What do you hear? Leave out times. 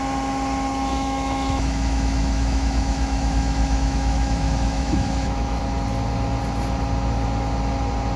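Steady machine hum with several steady tones.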